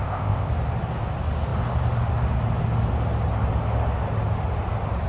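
Steady low rumble of highway traffic, a continuous drone without distinct passing vehicles.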